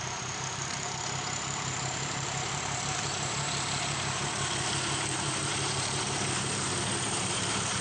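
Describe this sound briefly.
ČD class 749 "Bardotka" diesel-electric locomotive 749 039-4 pulling away with a passenger train, its engine working under load with a high whine that rises steadily in pitch.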